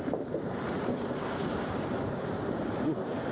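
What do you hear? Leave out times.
Wind rushing over the microphone and road noise from a Nanrobot N6 72V electric scooter riding at speed, a steady loud rush while the scooter accelerates on its single motor.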